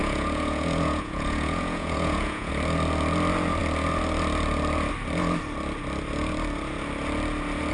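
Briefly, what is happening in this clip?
Quad bike (ATV) engine running close up, the throttle rising and falling as it rides sandy trails, with rattles from the machine.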